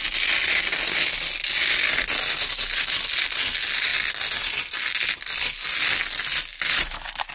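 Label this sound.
velcro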